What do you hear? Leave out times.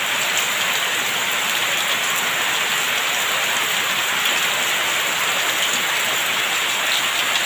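Heavy rain pouring down steadily: a dense, even hiss of drops that does not let up.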